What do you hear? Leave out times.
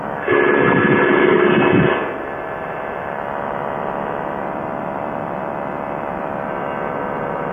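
Quicksilver ultralight's engine and propeller running steadily in cruise flight.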